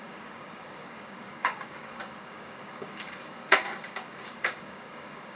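Knife and fork clinking and scraping against a plate: about six sharp clinks, the loudest a little past the middle.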